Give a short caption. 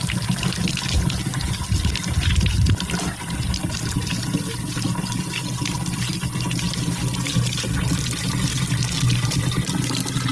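Water trickling and splashing steadily, with many small clicks and knocks throughout.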